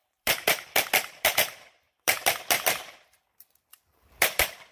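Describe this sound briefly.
Semi-automatic pistol shots fired in fast strings of several shots each, with short pauses between strings, as the shooter moves through a practical shooting stage.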